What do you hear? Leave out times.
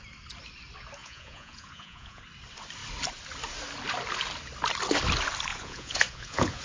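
Kayak being paddled through calm water: a double-bladed paddle dipping and splashing at an irregular pace, with drips and light knocks between strokes.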